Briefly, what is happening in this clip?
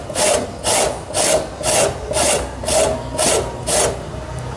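Raw green papaya being shredded on a hand grater-shredder.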